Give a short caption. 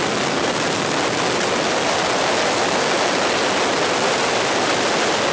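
Steady rushing noise aboard a tour helicopter in flight: wind and helicopter noise, even and loud, with no separate beat from the rotor.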